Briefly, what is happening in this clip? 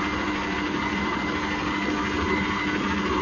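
Aobosi 6L stand mixer running at speed 2, its motor making a steady whining hum as the dough hook kneads flour and water.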